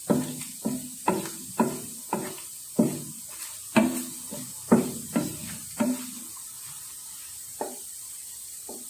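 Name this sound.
frying pan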